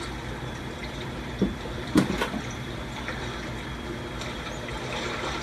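Kitten's paws knocking against a TV screen: a few soft thumps between about one and a half and two and a half seconds in. Underneath, a faint steady trickle of water from the fish video playing on the TV.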